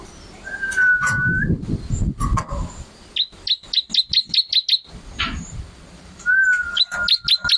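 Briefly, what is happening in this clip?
Ciblek (bar-winged prinia) singing.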